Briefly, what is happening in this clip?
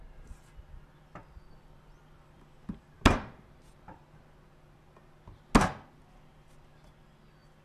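Garlic cloves being smashed with the flat of a knife blade on a bamboo cutting board.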